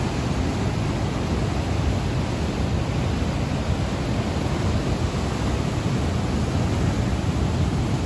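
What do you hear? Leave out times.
Flash-flooded mountain river rushing.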